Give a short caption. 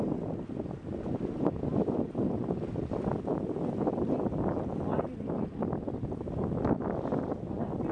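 Wind buffeting the microphone in uneven gusts over the wash of the sea around a moving boat.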